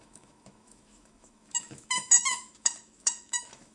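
Squeaker in a dog's squirrel toy squeaking as the dog bites and chews it: a run of about seven short, sharp squeaks starting a little before halfway, several in a quick cluster.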